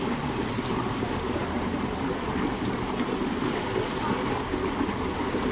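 Water rushing steadily down the start of a speed slide, a loud, even rush.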